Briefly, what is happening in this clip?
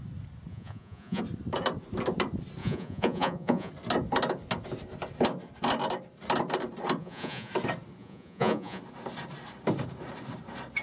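Hand work on a car's high-mounted brake light mounting inside the trunk lid: dense runs of rapid clicks with metal and plastic scraping and rubbing as it is unfastened.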